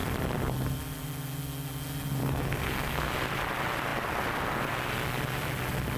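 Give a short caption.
Tarot 680 Pro hexacopter's six electric motors and propellers humming steadily in flight. Several stretches of rushing wind noise rise and fall over the hum.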